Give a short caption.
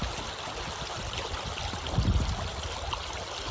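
Rushing stream water running steadily over rocks.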